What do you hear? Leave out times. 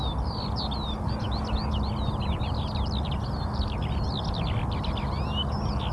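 Many small birds chirping at once, a dense stream of quick overlapping chirps over a steady background noise.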